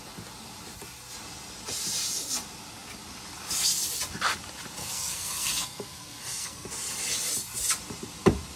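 Scraping and rubbing of a plastic tail-light housing against the car body in several short bursts as it is worked loose by hand, with one sharp click about eight and a half seconds in.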